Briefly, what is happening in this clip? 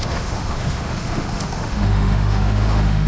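Outboard motor running at idle with low, uneven rumble.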